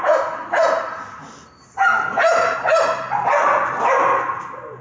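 Dog barking repeatedly: two barks, a pause of about a second, then a quicker run of about five barks.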